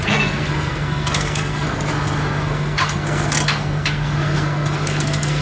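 Shipyard metalwork: scattered sharp metallic clanks and taps on steel, about half a dozen at irregular intervals, over a steady low machine hum.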